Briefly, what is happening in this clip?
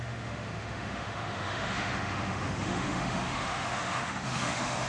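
An ambulance driving past at speed.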